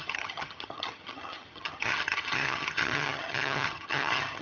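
A hand digging through popcorn in a plastic bowl, the popped kernels rustling in irregular bursts.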